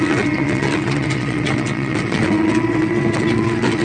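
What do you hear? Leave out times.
Farm tractor's diesel engine running steadily under way.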